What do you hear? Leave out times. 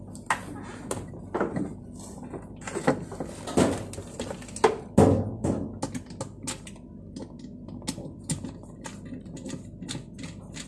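A Phillips screwdriver drives the centre screw back into the pulsator of an LG top-loading washing machine, fastening it onto its shaft after a new pulsator gear has been fitted.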